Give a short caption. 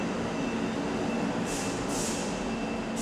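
New York City subway train pulling into a station and braking to a stop: a steady rumble of wheels on rails.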